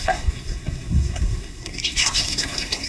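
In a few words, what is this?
water splashing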